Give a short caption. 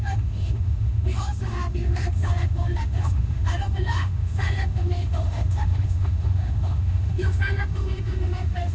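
Steady low rumble of a moving open-sided tour vehicle carrying passengers, with people talking over it.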